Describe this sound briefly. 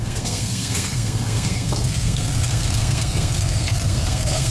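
Sliced onions and ginger frying in hot oil in a steel kadai.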